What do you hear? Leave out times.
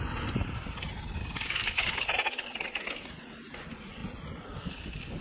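Mountain bike rolling fast down a dirt flow trail: tyre rumble over the ground.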